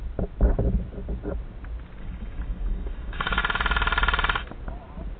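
Airsoft electric rifle firing full-auto, a fast buzzing rattle: one burst of just over a second about three seconds in, then another starting near the end. A few low handling thumps come about half a second in.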